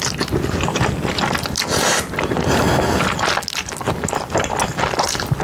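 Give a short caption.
Close-miked chewing and slurping of stir-fried yakisoba with thick, slippery glass noodles: a dense run of wet clicks, smacks and sucking sounds.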